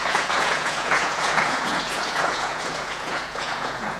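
Audience applauding, a dense patter of many hands clapping that tapers off near the end.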